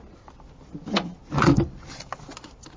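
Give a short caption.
A Ford C-Max's 12-volt battery being hoisted out of its compartment on a load strap: a string of irregular knocks, clunks and scrapes as the battery bumps and rubs against the surrounding compartment.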